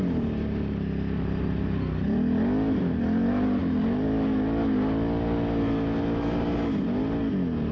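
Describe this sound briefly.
Can-Am Renegade X mr 1000R ATV's V-twin engine running under way, its pitch rising and falling again and again as the throttle is opened and eased off, over a low rumble of wind on the microphone.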